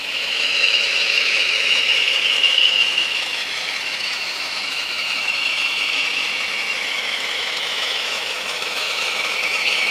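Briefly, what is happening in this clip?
Model train running on the layout's track: the locomotive's electric motor whines steadily over the noise of the wheels rolling on the rails.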